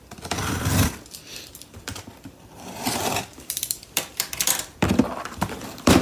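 Hands working a cardboard shipping box: irregular scraping, tearing and rustling of the cardboard and packing tape, with a few loud sharp knocks near the end.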